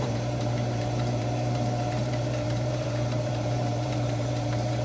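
Electric pottery wheel motor running at a steady speed with a low, even hum.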